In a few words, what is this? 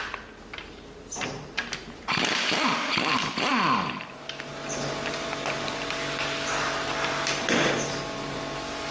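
hand tools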